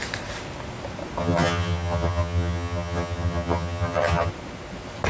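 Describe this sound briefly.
Scattered sharp knocks and taps.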